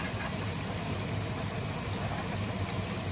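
Breaded pork chops frying in a skillet of hot oil, sizzling and bubbling steadily, with a steady low hum underneath.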